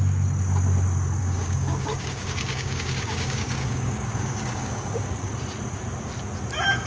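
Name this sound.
rooster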